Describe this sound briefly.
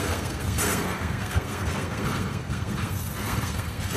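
Freight train cars rolling past: a steady low rumble of steel wheels on the rails.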